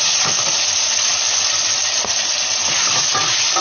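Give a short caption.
Raw chicken pieces sizzling in hot oil with sautéed onions in a stainless steel pot, a steady frying hiss.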